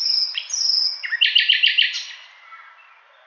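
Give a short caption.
Nightingale singing.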